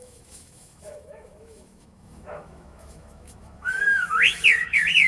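Silbo Gomero, the whistled language of La Gomera, whistled by a man. A loud whistle starts about three and a half seconds in, swoops up and down in quick glides, then holds a steady high note.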